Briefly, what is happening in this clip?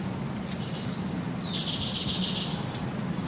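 Birds singing.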